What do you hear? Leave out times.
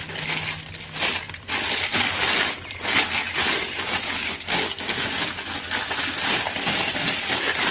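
Thin clear plastic wrapping crinkling and rustling irregularly as hands unwrap and handle plastic masks sealed inside it.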